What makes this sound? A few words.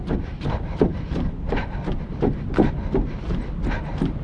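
footsteps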